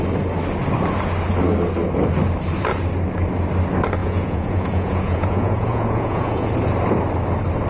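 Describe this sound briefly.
Wind buffeting the microphone over choppy water, with waves and spray washing under sailing yachts, and a steady low hum underneath. A few short sharp knocks stand out briefly.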